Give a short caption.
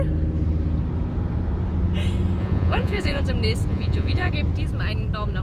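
Steady low drone of a van's engine and tyres on the road, heard inside the cab while driving, with a woman talking at intervals over it.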